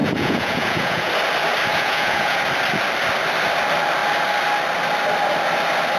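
Pressurised water fire extinguisher discharging: a steady rushing hiss of its jet spraying onto gravel.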